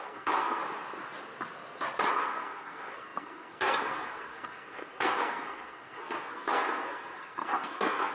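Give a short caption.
Tennis rally: a ball struck back and forth by rackets, each hit and bounce echoing around a large metal-walled indoor hall.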